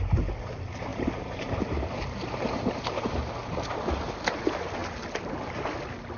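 Lake water lapping and sloshing right at the microphone at the water surface, with many small sharp splashes and crackles.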